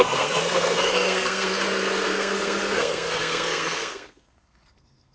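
Countertop blender running at full speed, blending a thick mix of ice cream, milk and waffle cone pieces, for about four seconds before it cuts off.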